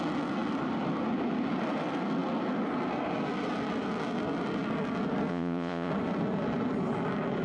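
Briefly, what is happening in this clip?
USAF F-35A's single Pratt & Whitney F135 afterburning turbofan at full afterburner: loud, dense jet noise.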